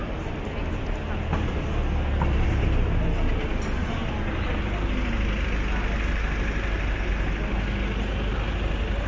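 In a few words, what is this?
bus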